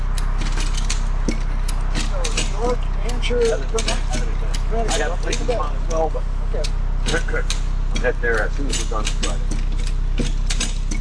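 Hi-Lift jack worked as a hand winch, its ratchet mechanism clicking over and over as the handle is pumped to drag the chain and the vehicle forward. A steady low hum runs underneath.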